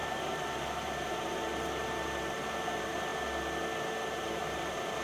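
Steady low electrical hum with an even hiss.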